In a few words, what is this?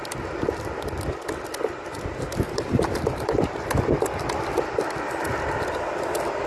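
clicks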